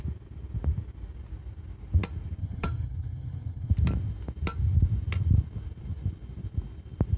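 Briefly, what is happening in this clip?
Hand hammer striking a red-hot steel cleaver blade on a small block anvil: irregularly spaced blows, several of them with a short high metallic ring.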